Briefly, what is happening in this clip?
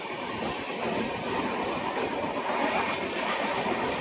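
Mumbai suburban local EMU train arriving at a platform.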